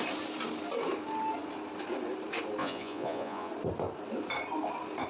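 Cookware clattering on a gas stovetop: a string of knocks and metallic clinks as pans and utensils are moved, with a heavier clunk about four seconds in as the iron tawa is handled, over a steady hum.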